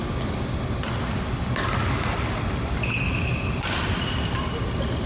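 Badminton rally: several sharp racket hits on a shuttlecock, two of them louder, ringing briefly in a large sports hall, with two short shoe squeaks on the court floor.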